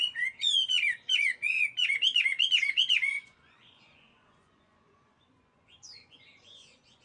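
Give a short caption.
Chinese hwamei (Hwamei laughingthrush) singing in loud bursts of varied, quickly changing whistled phrases. There are three bursts.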